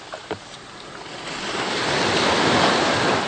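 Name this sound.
ocean waves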